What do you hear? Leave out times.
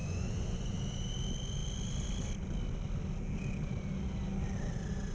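Electric RC car's motor and drivetrain whining, the pitch rising and falling over and over as it speeds up and slows, over tyre rumble on rough concrete paving, picked up by its onboard camera.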